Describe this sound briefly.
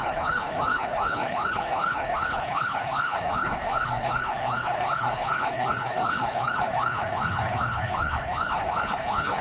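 Emergency vehicle siren in a fast yelp.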